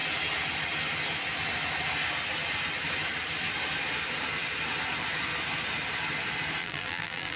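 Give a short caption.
Band sawmill cutting lengthwise through a mahogany log: a steady, loud hiss of the blade in the wood over a low hum from the saw's drive.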